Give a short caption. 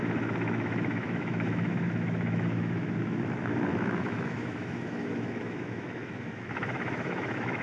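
Mil Mi-17-type twin-turbine transport helicopter hovering low and descending to land, turbines and rotor running loud and steady with a low rhythmic rotor beat.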